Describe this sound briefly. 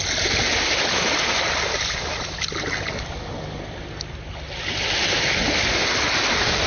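Small waves washing up on a sandy beach, swelling and fading several times, with wind rumbling on the microphone.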